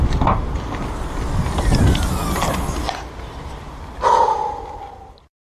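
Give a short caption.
Sharp clicks and knocks from a car's open hatchback boot being handled.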